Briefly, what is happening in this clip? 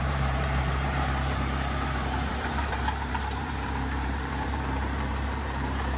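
Diesel engine of a small crawler bulldozer running steadily, its note shifting slightly a few times, with a few faint clicks.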